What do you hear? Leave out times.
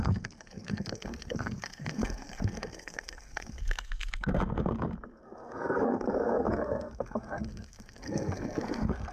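Water sloshing and gurgling around a camera held at and below the surface, loud and uneven, with many muffled knocks; the high hiss drops out briefly a few times.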